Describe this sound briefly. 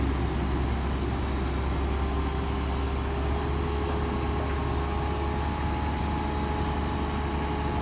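Heavy diesel earthmoving machinery running steadily.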